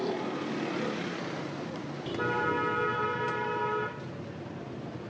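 A vehicle horn sounding one held note for about two seconds over steady street traffic noise, followed near the end by a brief higher beep.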